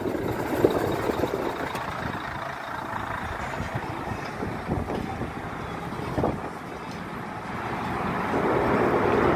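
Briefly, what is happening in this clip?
Road noise from heavy trucks, with wind on the microphone.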